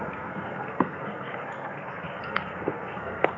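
Shallow stream running over rocks: a steady, quiet rush of water, with a few faint ticks.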